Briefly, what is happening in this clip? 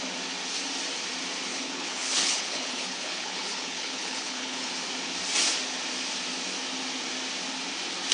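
1980s Royal Doulton Ashton toilet flushed by its push button: a click.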